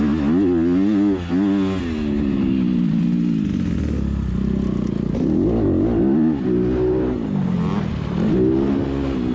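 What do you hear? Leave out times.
Dirt bike engine heard from on the bike, revving up and dropping back again and again as the rider accelerates, shifts and rolls off around the track.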